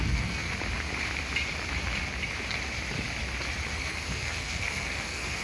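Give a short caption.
Steady rush of a swollen, muddy river in flood after heavy rain, with water pouring from a drain outlet into it, over a low rumble.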